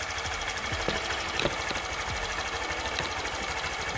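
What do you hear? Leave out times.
Honda Click scooter's single-cylinder four-stroke engine idling steadily with a fast, even beat, running on its newly fitted spark plug after a test start.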